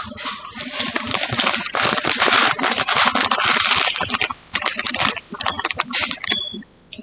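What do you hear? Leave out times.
ASMR tapping and crinkling close to the microphone.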